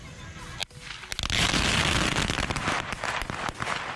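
Bijli bomb and hunter firecrackers packed into a plastic soda bottle going off: a single sharp bang a little under a second in, then a loud, dense burst of rapid crackling for over a second, trailing off into a few separate bangs.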